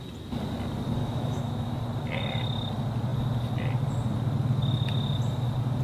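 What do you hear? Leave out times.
Outdoor field ambience.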